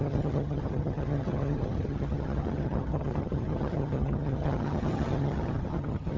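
Loud wind buffeting the microphone held out of a moving Bo passenger coach's window, over the steady rumble of its wheels running on the track.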